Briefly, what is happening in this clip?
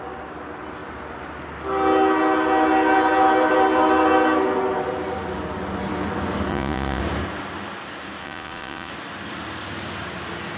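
Freight train horn on an approaching GE diesel locomotive.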